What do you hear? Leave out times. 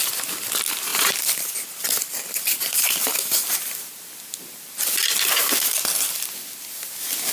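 Plastic packaging crinkling and rustling as small wrapped items are handled, in irregular bursts with scattered sharp clicks and taps.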